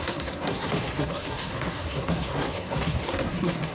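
Silicone spatula stirring a thick cornmeal and tapioca starch dough fast in an aluminium pot, with irregular soft scrapes and knocks against the pot, worked quickly so the dough doesn't lump.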